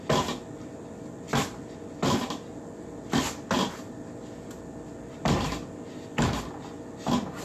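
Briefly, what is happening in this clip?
A rattan ring knocking against the forearms and hands as it is worked through Wing Chun ring drills.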